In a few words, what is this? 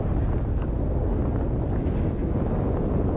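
wind noise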